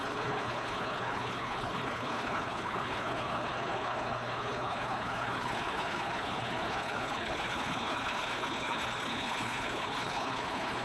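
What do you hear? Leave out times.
Kearney & Trecker milling machine running steadily, its carbide face mill taking a light skim cut of about five thousandths across a cast iron fixture plate to true it to the spindle.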